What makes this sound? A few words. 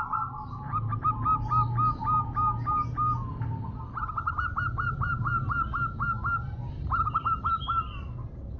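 dove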